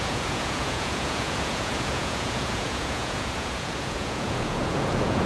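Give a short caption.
Steady rushing noise of a waterfall.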